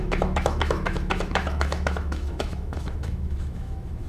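Tarot deck shuffled by hand: a quick run of crisp card flicks and taps that thins out and gets quieter over the last second or so, over a low steady hum.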